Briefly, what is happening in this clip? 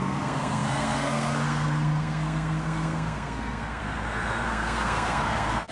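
Sports car engine running at low revs in slow street traffic.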